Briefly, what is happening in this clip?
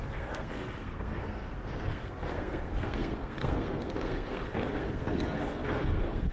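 Freestyle inline skate wheels rolling on rough asphalt.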